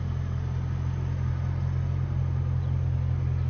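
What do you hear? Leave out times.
A 2002 Pontiac Trans Am's 5.7-litre LS V8 idling steadily through a MagnaFlow exhaust, low-pitched and unchanging.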